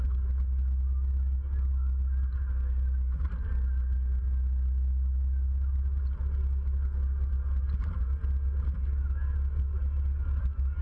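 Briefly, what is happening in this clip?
Motorcycles cruising at steady road speed, heard from a bike-mounted camera: a loud, even low rumble of engine and wind on the microphone.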